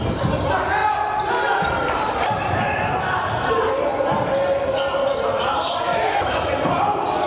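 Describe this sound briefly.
Basketball game sound in a gym: a ball bouncing on the hardwood court amid the voices of players and spectators, echoing in the large hall.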